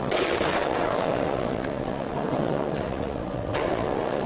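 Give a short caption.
Skateboard wheels rolling on a concrete bowl, the rumble swelling and fading as the skater carves back and forth.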